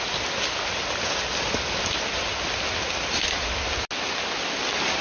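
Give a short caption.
Steady rain, with a few light clicks and rustles in the first part.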